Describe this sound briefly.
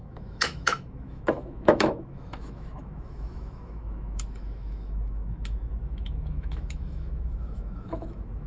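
Small hammer tapping a wooden hand plane to set its blade: sharp knocks, often in quick pairs, coming in irregular clusters.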